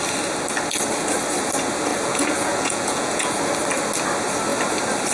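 A person quietly chewing a bite of danish doughnut, with a few faint clicks here and there.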